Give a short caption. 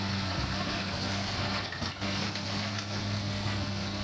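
Komatsu PC300 hydraulic excavator's six-cylinder diesel running under load, its note rising and falling as the hydraulics work the boom and bucket, with a hiss of hydraulic and machine noise.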